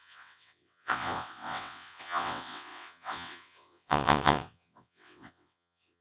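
Spatula stirring and scraping cooked paella rice around a nonstick pan, followed about two-thirds of the way in by a quick run of a few sharp knocks of the utensil against the pan.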